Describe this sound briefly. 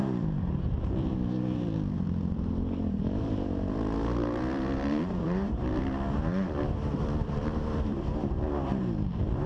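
Motocross bike engine revving hard under race load, its pitch climbing and dropping over and over as the rider accelerates and shuts off through corners and jumps, heard from a camera on the rider's helmet.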